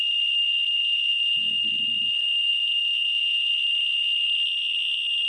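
Geiger counter's audio speaker giving a continuous high-pitched buzz: the clicks from a Ludlum Model 12 ratemeter with a CDV-700 probe run together at roughly 60,000 counts per minute. That rate is a gamma dose rate of about 100 milliroentgens per hour, presumed to come from cesium-137 trapped in the vehicle's tread.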